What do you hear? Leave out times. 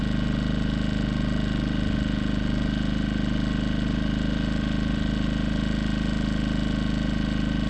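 Firman W2000i inverter generator running steadily.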